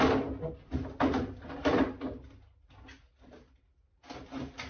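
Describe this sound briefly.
Hands rummaging inside a large RC model airplane's fuselage, pulling out plastic-bagged parts.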